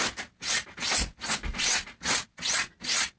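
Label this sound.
nail gun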